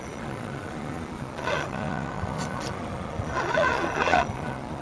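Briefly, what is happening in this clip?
1/10-scale Axial SCX10 RC rock crawler creeping over sandstone, its small electric motor and geartrain giving a low, steady whine.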